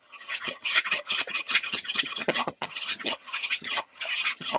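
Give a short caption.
Bandsaw cutting a wooden board.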